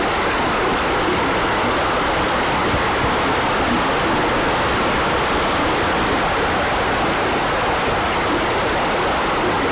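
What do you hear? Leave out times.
Steady rush of splashing, falling water from pool water features: spillways and deck jets pouring into the pool.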